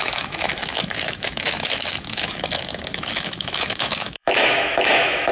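Clear plastic bag of LEGO pieces crinkling and rustling as it is torn open and handled, with quick small clicks as the pieces shift inside. The sound breaks off briefly about four seconds in, then a few sharper rustles follow.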